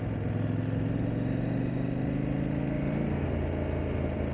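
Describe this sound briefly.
KTM 890 Adventure R's parallel-twin engine under way, its pitch rising and falling with throttle and gear changes.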